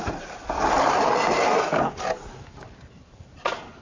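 Wooden lid and boards of a cedar compost bin being lifted and moved: wood scraping against wood for about a second and a half, then a couple of short knocks.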